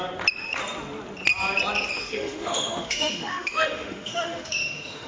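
Badminton hall ambience: sharp racket hits on shuttlecocks, the clearest about a half and one and a half seconds in, with short squeaks of court shoes on the floor and voices echoing in the hall.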